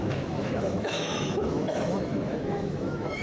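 Murmur of many voices talking at once, with a cough about a second in and a higher-pitched voice near the end.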